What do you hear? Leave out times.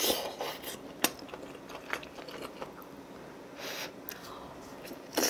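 Close-miked eating sounds: a person chewing and biting into braised kimchi stew with pork back ribs.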